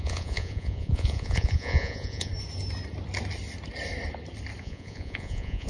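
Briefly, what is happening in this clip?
Spring onions being pulled from a raised garden bed and handled: leaves rustling and soil crackling in short irregular bursts over a low rumble.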